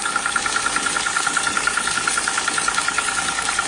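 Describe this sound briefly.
Crop spray machine running: an electric motor belt-driving a piston spray pump, with a steady hum and a fast, even pulsing beat.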